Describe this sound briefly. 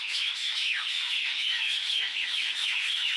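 Dense, continuous chatter of a flock of small birds, many overlapping chirps and squawks.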